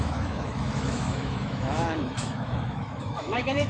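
Steady low rumble of road traffic passing close by, with brief snatches of voices.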